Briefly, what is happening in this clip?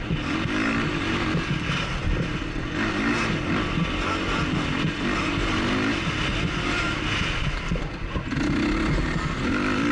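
Sport quad (ATV) engine at racing pace, revving up and dropping back again and again with gear changes and throttle lifts, with wind rush and the knocks of the quad over the rough dirt track.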